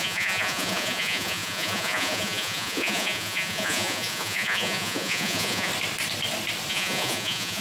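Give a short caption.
Yellow moong dal deep-frying in hot oil in a steel kadhai, sizzling and crackling with many small pops.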